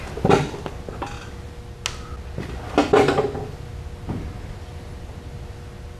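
A few sharp metallic knocks and clinks of a steel linear rod being handled on its bearings on a steel mill table, the loudest just after two and a half seconds in, over a faint steady hum.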